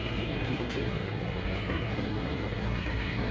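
Steady din of city street traffic: a low rumble under an even hiss, with a few faint thin high tones.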